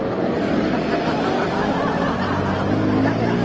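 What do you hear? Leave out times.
Engine of a city public-transport vehicle running as it drives.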